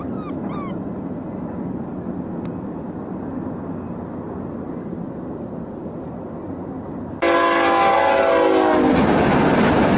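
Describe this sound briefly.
Double-stack intermodal freight train rolling away, its steady low rumble slowly fading, with a few faint high chirps.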